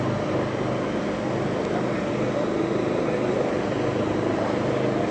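An engine running steadily: a continuous low hum over a wash of noise.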